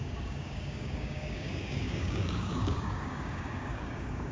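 A small kei car driving past close by, its tyre and road noise swelling to a peak about two to three seconds in and then fading, over a steady low street rumble.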